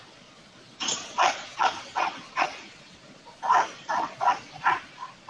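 A dog barking faintly: short single barks in two runs of five or six, roughly two to three a second, with a pause of about a second between the runs.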